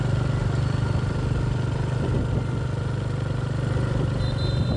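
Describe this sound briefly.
A motorbike engine runs steadily while riding along a city street, with other motorbikes passing.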